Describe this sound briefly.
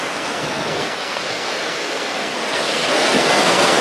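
Small waves breaking and washing up on a sandy beach.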